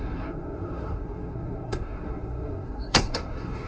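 Steady low hum of the boat's onboard machinery, with a faint click about two seconds in and a sharper, louder click a little after three seconds.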